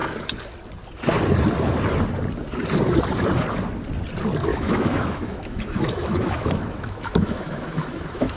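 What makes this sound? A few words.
kayak paddle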